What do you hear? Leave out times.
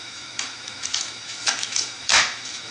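Bowman Chrome baseball cards being flipped through and set down by hand: light clicks and short slides of stiff card stock.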